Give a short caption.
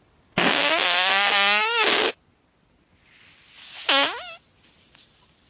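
A man's farts in a series.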